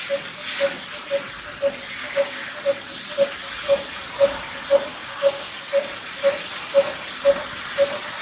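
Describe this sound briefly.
Birds calling.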